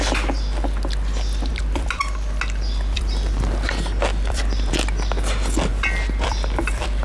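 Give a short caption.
Eating sounds: biting and chewing, with scattered short clicks and taps as fingers mix rice on a plate, over a steady low hum.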